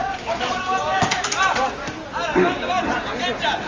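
Several people talking close by, their voices overlapping, with a brief run of sharp clicks about one and a half seconds in.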